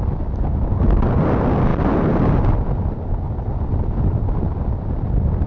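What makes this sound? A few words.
wind noise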